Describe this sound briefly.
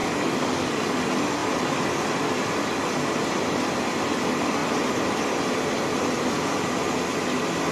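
Instant noodle production line running: a steady machine noise with a faint constant hum from the rollers, conveyors and drive motors.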